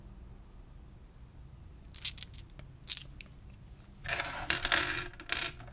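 Hard plastic polyhedral dice clicking and clattering as they are handled and set down on a wooden desk: a few separate clicks, then a denser clatter about four seconds in.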